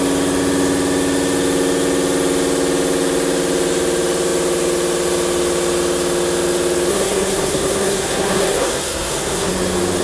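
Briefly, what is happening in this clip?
Deckel FP50CC CNC milling machine face milling a steel plate with a 63 mm Mitsubishi face mill at 1100 rpm: a steady hum of several tones over a hiss. The tones shift a few times as the cutter changes its path.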